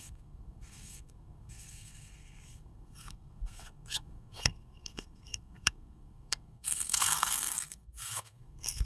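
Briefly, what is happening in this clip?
Spatula scraping and digging lipstick out of a metal lipstick tube.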